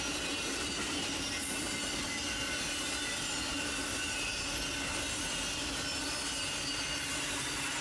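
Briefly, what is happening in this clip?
Railroad cars rolling past with their wheels squealing: several steady, drawn-out tones over a continuous rolling rumble.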